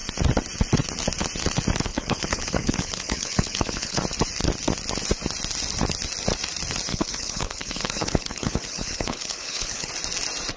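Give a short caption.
Stick (shielded metal arc) welding on thin steel pipe: after a steady hum, a few sharp clicks as the electrode is struck.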